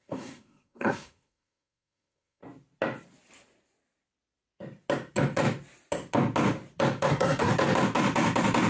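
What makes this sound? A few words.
hammer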